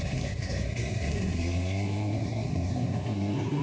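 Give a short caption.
A 1963½ Ford Galaxie's carbureted engine running as the car pulls out and drives off.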